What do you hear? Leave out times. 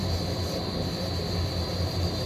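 Aeon Nova 10 CO2 laser cutter running a vector cut at 400 mm/s: a steady machine hum with a high whine as the stepper motors drive the head around the curves. It runs smoothly, with no thumps of skipped steps.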